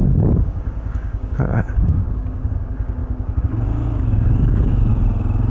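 Honda Grom's small single-cylinder engine running steadily at low speed as the motorcycle rolls along.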